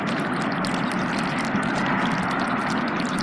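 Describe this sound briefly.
Shallow water lapping and trickling steadily, stirred by ducklings dabbling for food.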